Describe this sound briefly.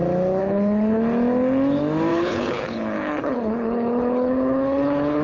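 Car engines pulling away.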